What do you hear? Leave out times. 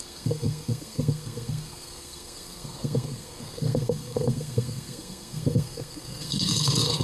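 Scuba diver breathing through a regulator underwater.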